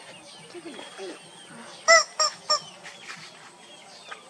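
Rubber chicken squeeze toy squeezed three times in quick succession, giving three loud honking squawks about two seconds in, the first the longest.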